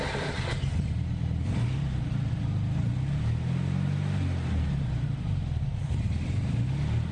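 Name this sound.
car engine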